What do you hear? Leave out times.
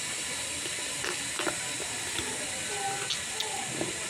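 Close-miked eating sounds from a person chewing duck meat off the bone: several short, sharp wet mouth clicks and smacks over a steady hiss.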